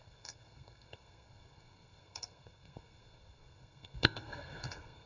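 Computer mouse clicks: a few faint, sparse clicks over near silence, with one louder click about three and a half seconds in, followed by a couple of softer ones.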